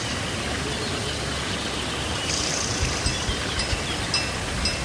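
Outdoor night ambience: a steady soft hiss with faint short high chirps from about halfway through, and a few soft knocks about half a second apart in the second half.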